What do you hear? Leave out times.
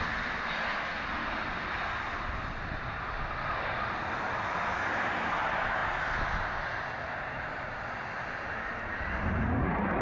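F-16 fighter jets' engines.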